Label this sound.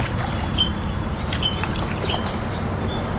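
bird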